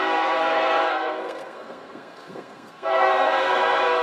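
Locomotive air horn sounding two long blasts of a multi-tone chord: the first fades out about a second in, and the second starts abruptly about two and a half seconds in.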